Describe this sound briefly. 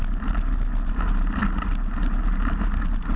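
Steady wind rush buffeting the microphone of a bike-mounted action camera on a road bike riding at speed, mixed with the hum of the tyres on the tarmac.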